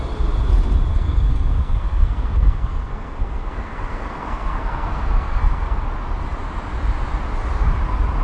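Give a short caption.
Articulated low-floor tram arriving at a stop.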